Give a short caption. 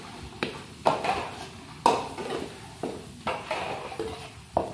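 Long-handled metal ladle scraping and knocking against a large steel wok as ground meat is stirred and sautéed.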